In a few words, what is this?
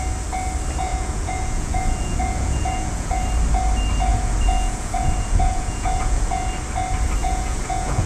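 level crossing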